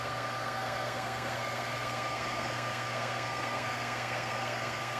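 Creality Ender 3D printer running mid-print: a steady whir of its fans with a few steady high tones over it.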